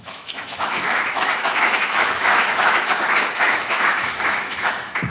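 Audience applauding, swelling up about a second in and dying away near the end.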